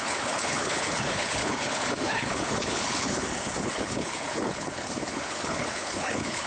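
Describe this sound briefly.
Several motorcycle engines running together with people's voices calling out, and wind buffeting the microphone; a steady, dense din.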